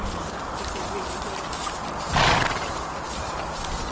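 Horses walking along a dry dirt-and-grass track, heard as a steady rush of noise. About halfway through, one short, breathy snort from a horse is the loudest sound.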